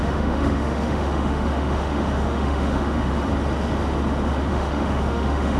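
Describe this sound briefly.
Audi S3 cabriolet driving at a steady speed: an even low engine drone with road and wind noise, unchanging throughout.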